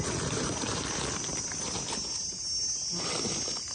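Insects droning with a steady high-pitched buzz, over soft rustling that thins out about two seconds in.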